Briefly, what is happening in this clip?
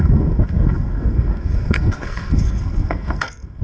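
Gusty wind buffeting the microphone on an open bass boat, with chop slapping the hull, and a few sharp clicks.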